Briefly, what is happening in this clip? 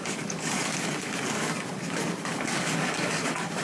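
A small dog, a Papillon, rustling and scratching at wrapped Christmas presents.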